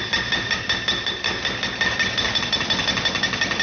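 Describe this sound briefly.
Excavator-mounted hydraulic breaker hammering on the reinforced concrete of a bridge deck: a rapid, steady train of blows with a metallic ring, over the excavator's engine.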